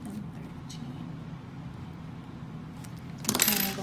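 Paper banknotes rustling as a stack of bills is picked up and handled, a short crisp burst near the end over a low steady hum.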